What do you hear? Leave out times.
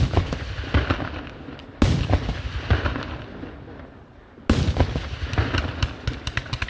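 Aerial fireworks display.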